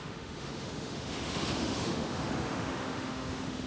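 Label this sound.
ocean waves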